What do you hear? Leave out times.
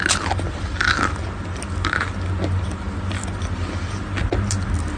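A block of chalk being bitten and chewed close to the microphone: irregular crisp crunches and crackles, a few louder bites among them, over a steady low hum.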